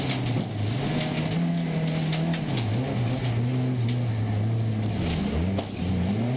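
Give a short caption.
Saab rallycross car's engine on individual throttle bodies, heard from inside the cockpit at race pace. The engine note climbs and drops over and over through gear changes and lifts.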